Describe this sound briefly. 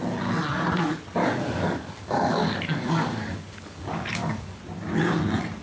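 Lhasa Apso dogs growling in repeated short bouts while tugging at a crumpled sheet together in play, with the sheet rustling and a few sharp clicks.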